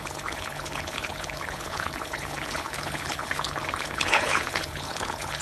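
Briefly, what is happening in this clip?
Creamy curry sauce bubbling at a simmer in a wide pan while a metal spoon stirs through it, over a steady low hum; the sauce is reducing to thicken.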